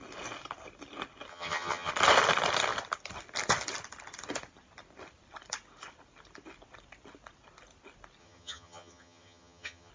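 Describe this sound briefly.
Crunching and chewing of crispy taco chips, close to the microphone.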